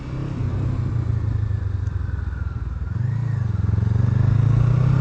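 Honda CBR500R's parallel-twin engine running while riding. About halfway through, the engine note wavers, then rises steadily as the bike accelerates, and drops suddenly just before the end.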